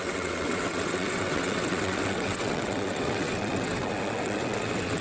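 Motor scooter engine running steadily while riding, mixed with wind and road noise.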